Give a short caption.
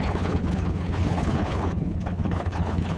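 Steady rain falling on a pickup truck's roof and windshield, heard from inside the cab, over a steady low hum.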